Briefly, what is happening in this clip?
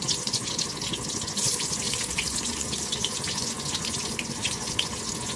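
Sliced onions sizzling and crackling in hot oil in an aluminium kadai.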